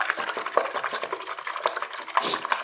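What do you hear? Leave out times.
Raw eggs being beaten with a coil whisk in a glass bowl: rapid, irregular clicking and tapping of the wire against the glass.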